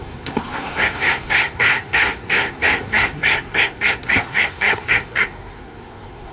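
Waterfowl calling: a quick, even run of about fifteen calls, roughly three a second, that stops after about four and a half seconds.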